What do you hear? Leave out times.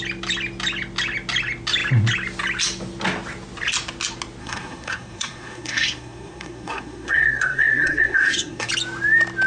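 A small flock of budgerigars chattering: a steady stream of quick chirps and chatter.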